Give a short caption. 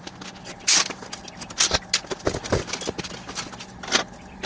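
Hand tools and sheet-metal pieces handled on a steel workbench: scattered light clinks and taps.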